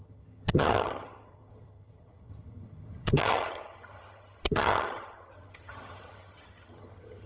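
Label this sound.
pistol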